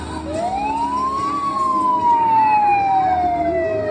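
Fire truck siren winding up to a peak, then winding down slowly. Just before the end, a rapid string of pulsing horn blasts begins.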